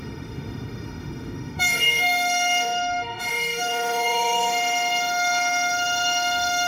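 A train's multi-tone air horn sounds a short blast and then a long one of about four seconds, over the low rumble of the slowly moving train.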